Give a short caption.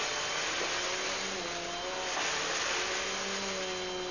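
Upright vacuum cleaner running on carpet as it is pushed back and forth through loose debris. The motor hum wavers in pitch and the rush of suction swells and falls with each stroke.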